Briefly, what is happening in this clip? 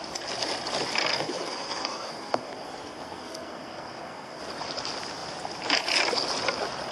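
Choppy river water splashing and lapping against the hull of an open canoe, with louder splashes now and then.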